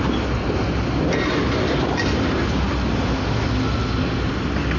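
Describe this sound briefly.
Diesel excavator engine running steadily while railroad track is lifted out.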